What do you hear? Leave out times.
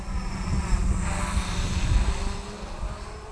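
Electric motors and propellers of a small FPV model aircraft buzzing, with wind rumble.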